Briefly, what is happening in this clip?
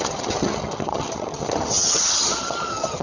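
New Year's Eve fireworks: a dense, irregular barrage of firecracker and rocket bangs.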